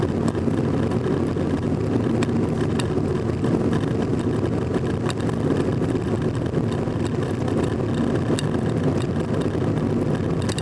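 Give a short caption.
Car driving at a steady speed on a paved road, heard from inside the cabin: an even engine and tyre rumble.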